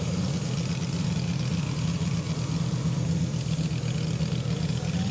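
Large radio-controlled model airplane engine idling steadily, its pitch rising slightly near the end.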